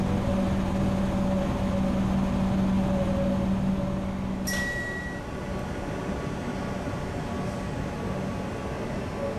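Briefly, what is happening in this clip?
Inside a Comeng electric suburban train carriage.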